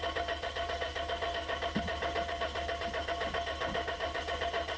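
Toyota Previa's engine cranking on the starter in a steady, even rhythm for about five and a half seconds without catching, then the starter stops. It turns over but will not fire: fuel but no spark, which the owner puts down to a circuit left open by the removed aftermarket alarm box.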